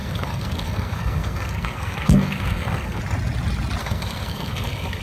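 Steady rain during a thunderstorm, with a single sharp knock about two seconds in.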